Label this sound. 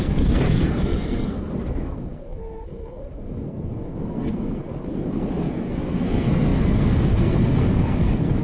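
wind noise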